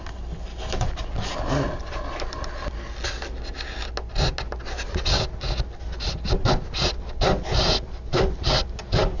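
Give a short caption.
Razor saw cutting through balsa wood in quick, repeated back-and-forth strokes.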